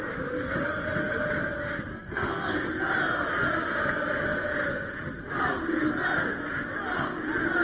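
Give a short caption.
A stadium crowd of football supporters singing and chanting together, many voices mixed into one loud sound with long held notes.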